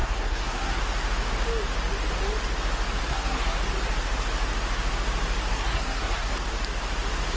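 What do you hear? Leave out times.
Steady rushing hiss of large outdoor fountains.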